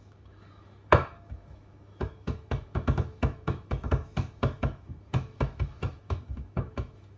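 One sharp knock, then a run of quick, sharp knocks or taps, about four a second, lasting around five seconds.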